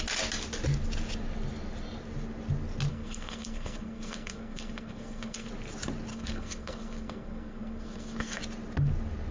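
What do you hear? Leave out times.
Trading cards and their wrappers being handled: quiet rustling, crinkling and tearing of pack foil, with a few sharp clicks and taps.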